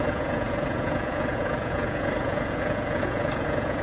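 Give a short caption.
A truck's diesel engine idling steadily.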